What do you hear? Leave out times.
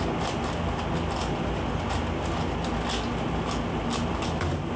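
Eastsheen 5x5 puzzle cube being turned fast, its layers clicking and clacking irregularly over a steady background hiss.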